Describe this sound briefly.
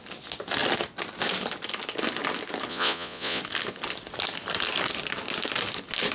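Crinkling and rustling of a metallised anti-static bag being handled and pulled open to free the device inside.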